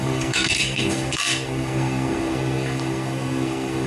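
Raw chicken pieces tipped from a plastic colander into a stainless steel bowl: two brief clattering scrapes within the first second and a half, then only a steady low hum.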